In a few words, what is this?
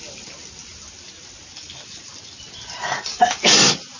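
sneeze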